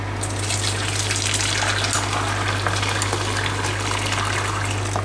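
Hot milk being poured from a saucepan into a bowl: a steady gush of liquid, with a single clink about one and a half seconds in, over a low steady hum.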